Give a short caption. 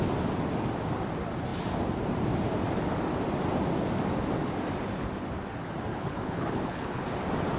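Wind rushing across the microphone together with sea surf.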